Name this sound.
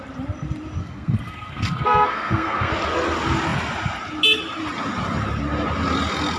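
car horn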